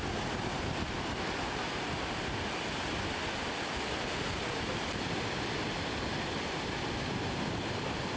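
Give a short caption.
Sea surf washing onto a beach, with wind buffeting the microphone in a steady loud rush.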